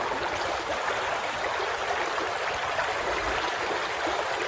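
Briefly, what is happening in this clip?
Shallow creek running over a stony riffle: a steady rush and babble of flowing water.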